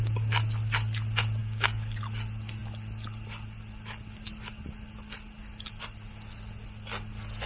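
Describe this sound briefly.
Close-up crunching and chewing of raw green onion stalks, with many sharp, crisp bites and clicks.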